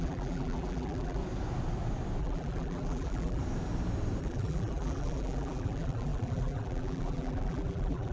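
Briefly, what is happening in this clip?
Steady downtown street traffic noise, with vehicles running past.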